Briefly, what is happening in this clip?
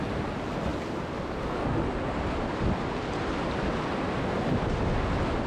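Whitewater rapid rushing and splashing around a kayak, with wind on the microphone.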